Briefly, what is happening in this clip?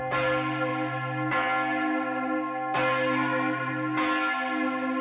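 Taylor-cast church bells swung full circle in their frame, sounding loud and close.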